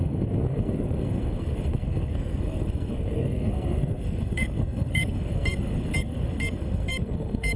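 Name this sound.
wind noise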